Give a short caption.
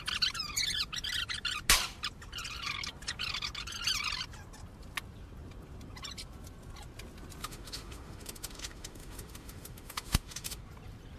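Rifle shots: many sharp cracks at irregular intervals, some close together.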